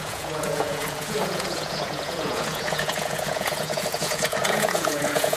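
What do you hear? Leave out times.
Electric motors of a Remotec bomb-disposal robot running as its manipulator arm moves.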